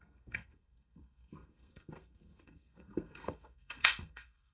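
Black plastic housing of a cordless drill being handled and pressed together by hand: scattered light clicks and taps of plastic, with two sharper clacks about four seconds in.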